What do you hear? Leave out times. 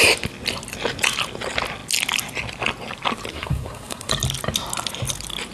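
Close-miked chewing of biryani rice and curry-sauced paneer, a steady stream of small wet mouth clicks and smacks.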